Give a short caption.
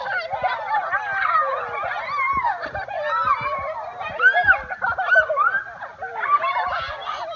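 Several children shouting and squealing at once while playing, with high, rising and falling cries overlapping throughout.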